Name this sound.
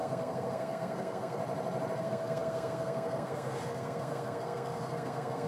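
washing machine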